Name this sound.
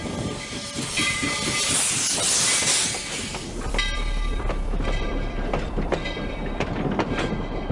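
steam train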